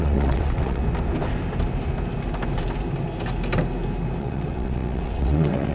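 The 2002 Ford F250's 5.4-litre gas V8 running steadily with road noise, heard from inside the cab while driving, with a few light clicks about three seconds in.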